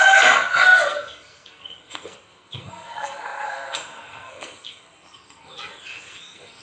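A rooster crowing, loudest at the start, with a second, fainter crow about three seconds in.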